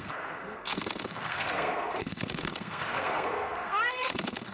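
M240 7.62 mm belt-fed machine gun firing three short bursts of several rounds each, about a second and a half apart, with the report echoing in the gaps between bursts.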